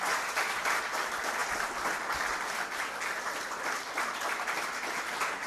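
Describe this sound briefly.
Audience applauding, dense clapping that starts loud and slowly tapers off.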